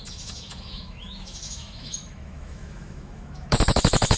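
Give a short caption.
A crested jay (cililin) calling.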